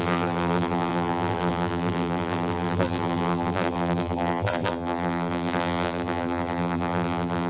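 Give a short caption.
Dashimaki tamago egg batter sizzling steadily in a pan over high heat, with a steady low hum beneath. Occasional sharp clicks and taps of utensils against the pan come scattered through it.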